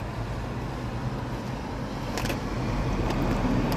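Steady rush of ocean surf breaking and washing up the sand, heard from inside a car by the beach, with a few light clicks; it grows louder near the end.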